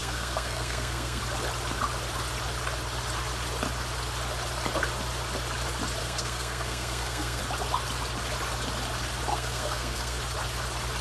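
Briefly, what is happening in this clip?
Steady trickle of water running into a koi pond over a low, steady hum, with scattered small splashes as koi churn the surface, feeding from a hand.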